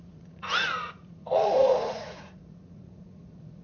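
WALL-E U-Command toy robot playing two short voice sounds from its speaker: a high chirp that rises and falls, then a longer, breathy call. A steady low hum runs under both.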